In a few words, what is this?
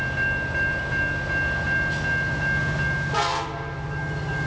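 train horn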